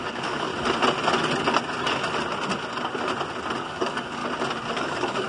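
Small hail pelting down on a driveway: a dense, steady patter of countless tiny ticks.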